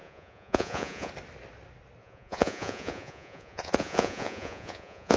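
Aerial fireworks going off overhead: a string of sharp bangs, about five loud ones roughly a second apart, with smaller crackling pops in between.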